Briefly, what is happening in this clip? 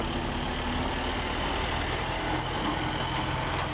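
Farm tractor's diesel engine running steadily as it drives past close by, towing a covered passenger wagon.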